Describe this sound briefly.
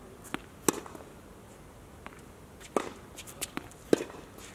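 Tennis rally on an outdoor hard court.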